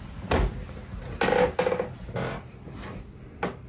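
Irregular light knocks and clatter, about six in all, over a faint background hiss.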